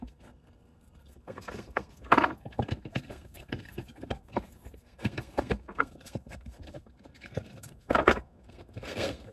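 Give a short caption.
Black electrical tape being pulled off the roll in short, irregular pulls and wound around a spliced power cord, with the rubber cord rubbing and tapping against the workbench.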